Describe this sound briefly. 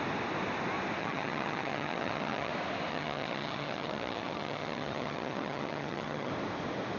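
Ocean surf washing onto a beach: a steady rush.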